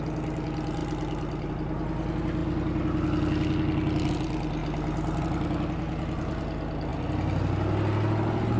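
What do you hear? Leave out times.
Rock buggy's engine running under load as it crawls up a steep rock chute.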